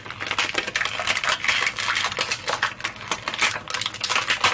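Plastic toy packaging and Beyblade parts being handled: a dense run of crinkling and rapid irregular clicks as the pieces are pulled out of the package.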